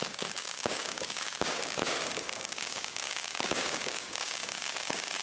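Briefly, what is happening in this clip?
Pyro Group Europe 'Cake E' 34-shot firework battery (cake) firing.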